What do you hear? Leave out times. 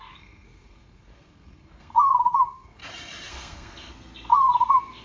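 Zebra dove calling.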